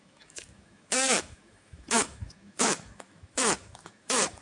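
A string of fart noises: five short falling buzzy blasts about every three-quarters of a second, the first one a little longer.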